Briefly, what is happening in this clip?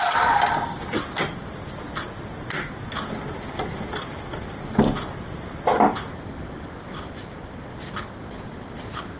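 A milling machine spindle and end mill run in a cut.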